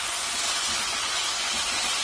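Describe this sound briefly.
Minced seasoned pork and sliced onions sizzling loudly in a hot nonstick frying pan.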